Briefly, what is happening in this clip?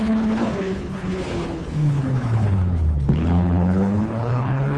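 Rally car engine held at high revs while the tyres spin and squeal in a smoky burnout.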